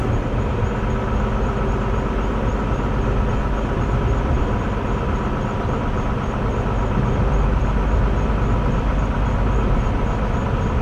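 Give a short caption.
Electric passenger train running along the track: a steady low rumble of wheels on rail with a steady mechanical hum made of several held tones.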